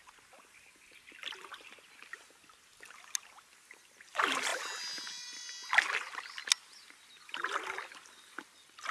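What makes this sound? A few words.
water splashing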